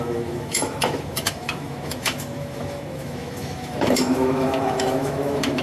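Scattered sharp clicks and clinks of metal tools and parts being handled at the underside of an engine, with a louder cluster of clicks about three and a half seconds in.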